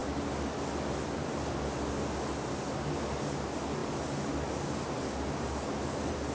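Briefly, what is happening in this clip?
Hiss of a paint spray gun spraying a coating onto a plastic grille over the steady air noise of a paint spray booth.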